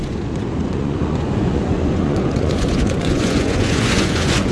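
Wind buffeting the microphone in a steady low rumble, with a thin plastic bag crinkling and rustling in the hands from about halfway in.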